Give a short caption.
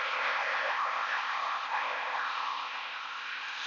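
Racing sidecar outfits' 600cc four-stroke engines running at high revs as they pass.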